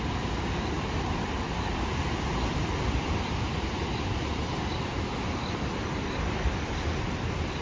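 Surf breaking and washing on a sandy, rocky beach, a steady rushing noise heavy in the low range. A faint high chirp repeats about every three-quarters of a second.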